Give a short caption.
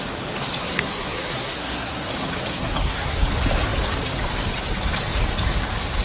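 Steady running, trickling water in a shallow backyard pond, with splashing as a large fish is grabbed by hand.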